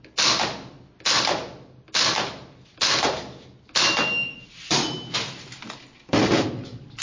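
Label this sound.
airsoft rifle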